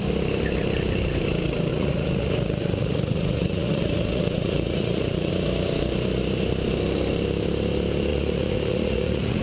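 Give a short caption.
A 6.5 hp rental kart's small single-cylinder engine running under race throttle, heard from on board, its pitch rising and falling over and over as the driver accelerates out of corners and lifts into them.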